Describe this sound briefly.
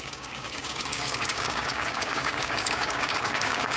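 Dinengdeng, an Ilocano vegetable stew, boiling hard in a stainless steel pot.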